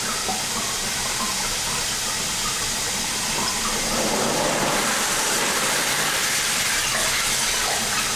Walking Holme Urinals
The constantly flushing urinals. Walking Holme